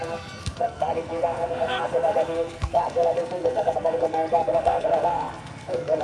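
A match commentator's voice carried over a public-address loudspeaker, thin and narrow-sounding, talking almost without pause. A few dull thumps come through about a half, two and a half and four and a half seconds in.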